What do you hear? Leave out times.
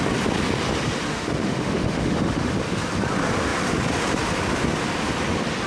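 Large waves breaking and washing up on a sandy beach in a continuous wash of surf, with wind buffeting the microphone.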